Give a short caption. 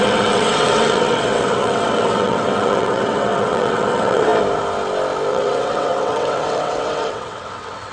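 Quad ATV engines running as the machines wade through a shallow river and pull away, the sound slowly fading.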